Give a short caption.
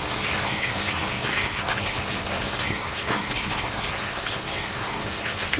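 Garden fountain's water jets splashing and trickling steadily.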